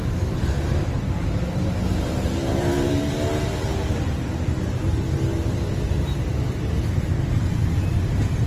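Steady low rumble of a running engine, with a pitched hum that climbs a couple of seconds in, holds, and fades out about seven seconds in.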